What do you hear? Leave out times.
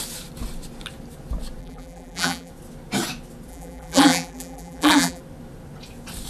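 Small dog, a chihuahua, yapping.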